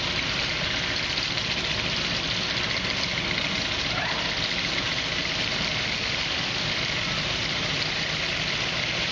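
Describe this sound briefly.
Wood-Mizer LT50 band sawmill and shop machinery running steadily: a continuous engine hum under a loud, even hiss, with no pauses.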